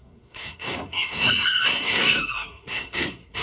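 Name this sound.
screw driving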